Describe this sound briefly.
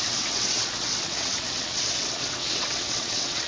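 Steady, even rush of running water, with no distinct events.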